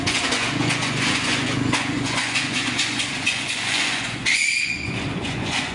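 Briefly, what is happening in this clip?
Corrugated steel roll-up shutter sheets clinking and rattling as they are worked and handled, with many short metallic clicks and knocks, over a steady engine hum.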